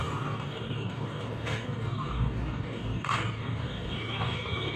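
Small biscuits clinking into a stainless steel bowl, with one louder ringing clink about three seconds in and a few light taps after it, over a steady low hum.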